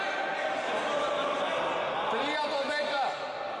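Men's voices talking in a large gym hall, with no ball bounces or other clear sounds standing out.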